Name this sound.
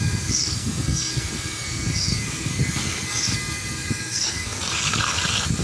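bird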